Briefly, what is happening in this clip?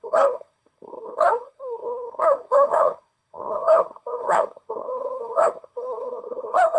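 Dog barking repeatedly in quick runs of two to four sharp barks, with short pauses between runs.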